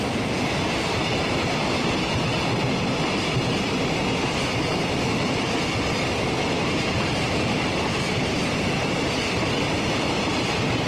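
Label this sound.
freight train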